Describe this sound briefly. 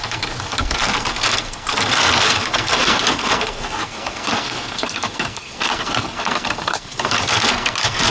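Thin bamboo strips rustling, clicking and scraping against each other and the split-bamboo floor as they are threaded over and under by hand, weaving a mat. A dense, irregular crackle that gets busier at times.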